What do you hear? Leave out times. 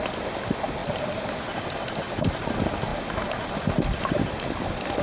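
Underwater ambience picked up by a camera below the surface.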